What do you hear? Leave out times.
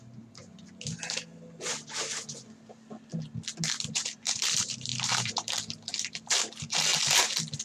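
Cardboard baseball card box being opened and a foil card pack wrapper crinkling and tearing.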